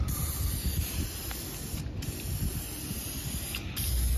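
Aerosol spray can of lens tint hissing as a coat is sprayed on, stopping briefly three times (at the start, about halfway, and near the end) between passes. A low rumble runs underneath.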